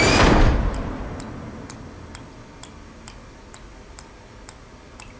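A child's scream cuts off as a door slams shut a little under half a second in, the slam ringing away over about a second. After it comes faint, steady ticking, about two ticks a second.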